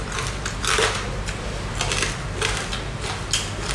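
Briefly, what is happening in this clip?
Close-up chewing and crunching of crispy fried pork belly (pork kawali) eaten by hand.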